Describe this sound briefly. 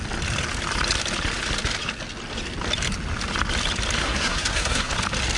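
A mountain bike descending a dry dirt trail at speed: steady rushing wind on the microphone mixed with tyre and trail noise, and frequent knocks and rattles from the bike over bumps.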